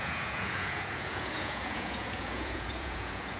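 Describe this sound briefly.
Steady noise of motor traffic driving past on a multi-lane highway, with no single vehicle standing out.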